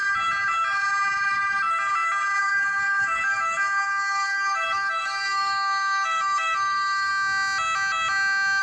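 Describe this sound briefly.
Ambulance two-tone siren sounding.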